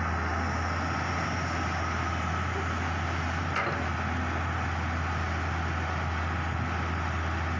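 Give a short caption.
Wheeled excavator's diesel engine running steadily under load while it digs and loads soil, with a steady high whine above the engine note and a couple of faint clanks.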